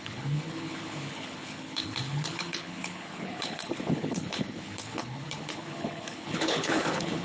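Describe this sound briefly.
Masonry tools on concrete blocks and mortar: many sharp clinks and taps as the trowel and hammer strike and set the blocks.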